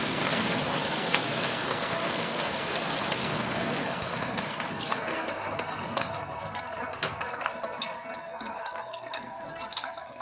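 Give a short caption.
Rain falling hard.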